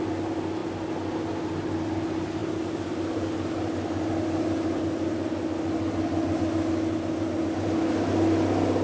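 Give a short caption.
Tour boat's engine running with a steady hum, heard from on board.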